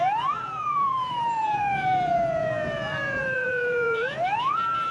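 Police car siren switching on: the pitch sweeps up quickly, falls slowly for about three and a half seconds, sweeps up again and then holds one steady high note.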